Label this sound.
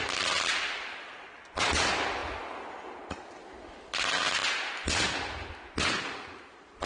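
roman candle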